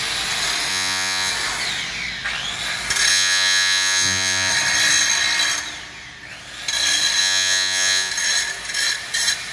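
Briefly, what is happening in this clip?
Handheld angle grinder with a grinding disc working a steel plate, sparks flying: a steady, high grinding noise.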